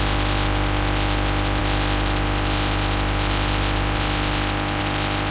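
Steady background hiss with a low electrical hum made of several steady tones, unchanging throughout; no distinct clicks or other events stand out.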